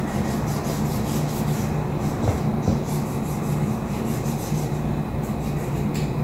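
Felt-tip marker scribbling back and forth on paper, filling in a colored area with many short strokes, over a low steady hum.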